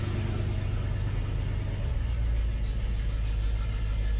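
1969 Ford F-350's engine idling steadily, with no belt squeal from the freshly fitted dual-belt alternator. The low hum shifts slightly about two seconds in.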